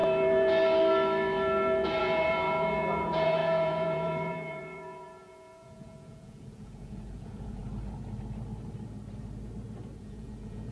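Church bells ringing, a fresh stroke about every second and a half, with the ringing dying away about five seconds in. A steady low rumble of a truck engine follows.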